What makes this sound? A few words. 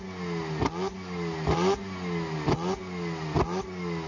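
car exhaust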